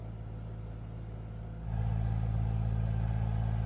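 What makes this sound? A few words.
vehicle engine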